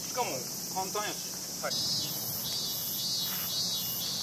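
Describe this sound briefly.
A steady, high-pitched insect chorus.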